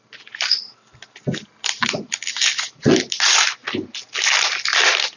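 Foil wrapper of a hockey card pack being torn open and crinkled in irregular crackling rips, loudest in the second half, with a few dull knocks of cards being handled.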